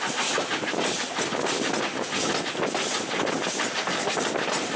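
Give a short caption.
Steam train running along the line.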